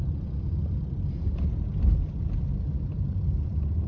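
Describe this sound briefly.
Dodge Neon Sport Coupé's engine and road noise heard from inside the cabin, a steady low rumble while driving slowly.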